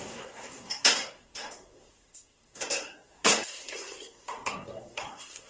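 Kitchenware being handled: dishes and utensils knocking and scraping, with two sharp clinks about a second in and about three and a half seconds in.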